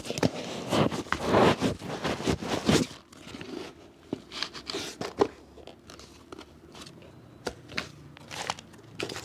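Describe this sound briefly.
Hand shoe-repair work on a shoe.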